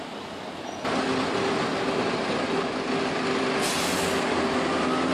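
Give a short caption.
Dennis Dart single-deck diesel bus.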